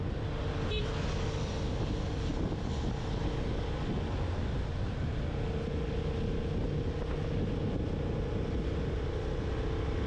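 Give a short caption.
Honda CB750 Hornet's parallel-twin engine running at a steady cruise, with heavy wind noise on the helmet microphone.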